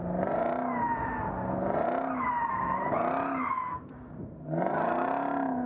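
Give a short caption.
The FPV GT's supercharged 5.0-litre Boss 335 V8 revving hard and easing off over and over as it is driven through a tight cone course.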